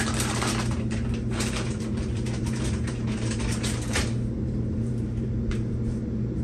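Light clicking and crinkling of a plastic shredded-cheese bag being handled, denser in the first few seconds, with one sharper tick about four seconds in, over a steady low hum.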